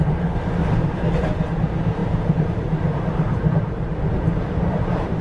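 KRL electric commuter train running along the track: a steady, deep rumble of wheels on rails, heard from inside the front car.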